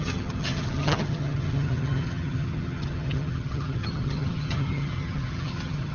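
Street traffic: a steady low engine rumble, stronger around the middle, with scattered short clicks and knocks.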